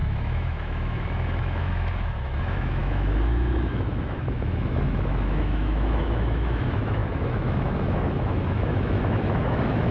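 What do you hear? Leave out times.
Motorcycle engine pulling away.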